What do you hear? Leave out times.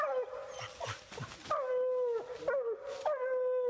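Bluetick coonhound barking treed.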